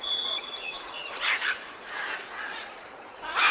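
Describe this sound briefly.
Steady rush of a small rocky forest stream with birds calling over it.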